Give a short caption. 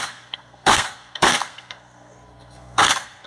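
Gunshots from a 9mm pistol-caliber carbine fired as aimed single shots.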